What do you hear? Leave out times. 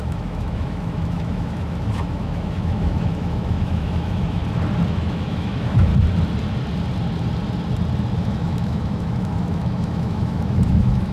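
Road noise inside the cabin of a 2018 Honda Accord Sport 1.5 cruising at about 41 mph on a rain-wet road: a steady low tyre rumble with the hiss of water from the wet surface.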